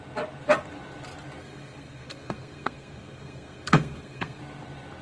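A few short, sharp clicks and knocks over a steady low workshop hum. The loudest knock, about four seconds in, comes as a hand grabs and moves the camera.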